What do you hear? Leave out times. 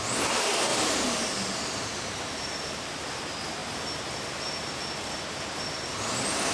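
Twin-TorqStorm-supercharged 427 Windsor small-block Ford V8 making a full-throttle dyno pull.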